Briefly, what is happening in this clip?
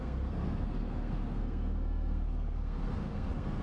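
Car engine and road rumble heard from inside the cabin of a slowly moving car: a loud, deep, steady rumble.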